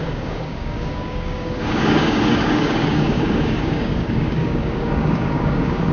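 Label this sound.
leaf blower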